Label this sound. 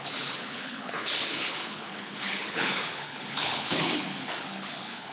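punches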